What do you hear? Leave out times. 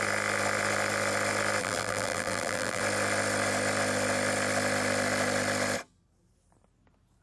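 Sea Eagle two-stage electric turbo pump running steadily as it inflates a kayak chamber.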